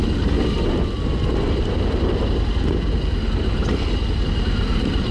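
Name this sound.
motorcycle engine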